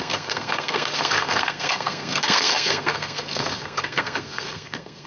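Paper rustling and crinkling as envelopes of proposals are opened and their pages handled, with scattered small clicks and taps; the rustling thins out over the last second or two.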